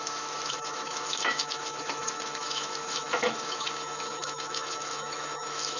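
Silicone spatula stirring and folding a mayonnaise-and-yogurt dressed potato and egg salad in a bowl: soft, faint wet squishing, with two sharper knocks about two seconds apart.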